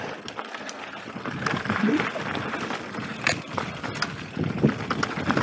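Mountain bike rolling down a dirt and rocky trail: tyres crunching over gravel with the bike rattling, and sharp knocks from rocks and the frame, the loudest about three and a half seconds in.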